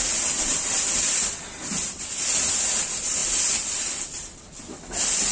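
Thin plastic bag rustling and crinkling in uneven spells as bread is handled inside it.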